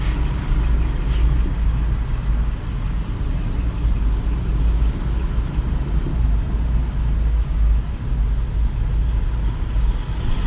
verkehrsgeräusche auf der A4 im nachmittags stau vor der ausfahrt düren
soundmap nrw: social ambiences/ listen to the people - in & outdoor nearfield
next exit düren, 8 June 2008, ~12:00